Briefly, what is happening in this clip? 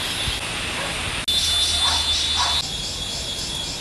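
Short animal calls, heard several times over a steady background hiss.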